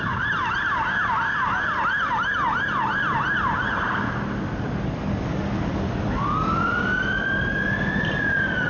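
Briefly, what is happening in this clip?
Emergency vehicle sirens over street traffic.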